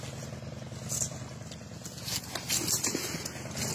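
A steady low engine-like hum with a few faint clicks over it.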